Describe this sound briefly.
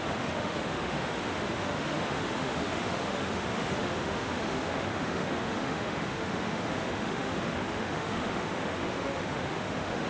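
A muddy flash-flood torrent rushing down a hill-stream bed in full spate: a steady, unbroken rush of water.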